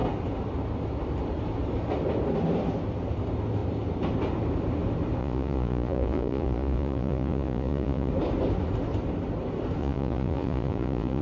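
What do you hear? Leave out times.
Electric train running along the track, heard from inside the front car: a steady rumble of wheels and running gear, with occasional clacks as the wheels pass over rail joints.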